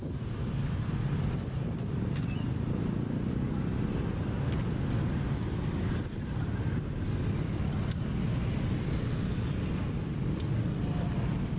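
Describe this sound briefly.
Busy street traffic, mostly motorcycles with some cars, passing steadily in a continuous low engine and tyre rumble.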